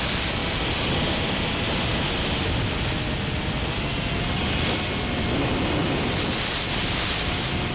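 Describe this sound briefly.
Loud, steady static hiss on the audio of an analog FPV video feed from a small RC plane, with faint drifting tones underneath.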